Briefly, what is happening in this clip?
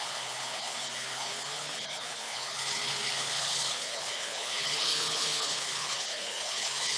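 Chainsaw carving wood, its engine revved up and down again and again so that the pitch keeps rising and falling.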